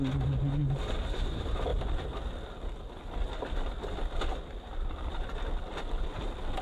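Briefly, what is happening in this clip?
Motorcycle being ridden along a rough dirt track: a steady low rumble with scattered knocks.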